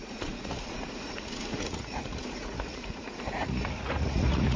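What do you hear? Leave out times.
Mountain bike riding over a rough, stony trail: tyres crunching and the bike rattling, with wind buffeting the microphone.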